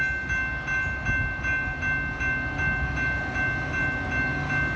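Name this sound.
crossing bell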